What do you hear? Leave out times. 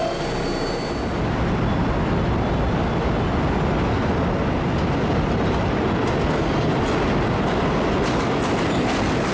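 R188 subway train running along the track: a steady, loud rolling noise of wheels on rail.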